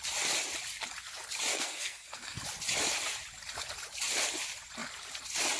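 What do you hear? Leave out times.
Water being bailed out of a shallow muddy ditch with a plastic container.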